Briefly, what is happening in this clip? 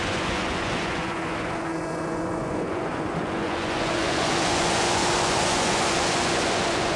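Brushless electric motor and propeller of an RC plane whining at a steady pitch, heard from a camera on board, under heavy wind rush on the microphone.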